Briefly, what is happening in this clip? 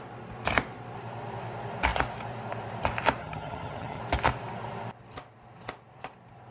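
Chef's knife chopping vegetables on a plastic cutting board, a sharp knock with each stroke.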